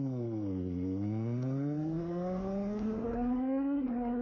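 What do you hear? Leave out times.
Triumph Daytona 675R's inline-three engine on track.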